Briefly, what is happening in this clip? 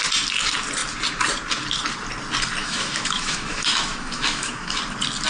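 Close-up eating sounds: irregular wet clicks and smacks of someone chewing food, with an occasional sharper tick.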